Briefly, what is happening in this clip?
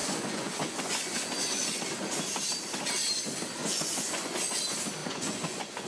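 Diesel freight train passing.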